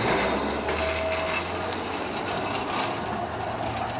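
Blackpool Balloon double-deck tram passing close by and pulling away along the track: wheels running on the rails with scattered clicks over a steady low hum, and a brief steady whine about a second in.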